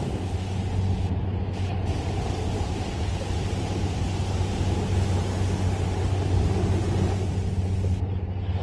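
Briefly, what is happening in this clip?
Small sea waves breaking at the shoreline and washing up the sand.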